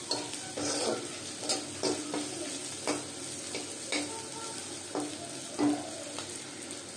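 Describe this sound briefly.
Sliced onions and green chilies sizzling in oil in a black karahi, stirred with a steel spatula.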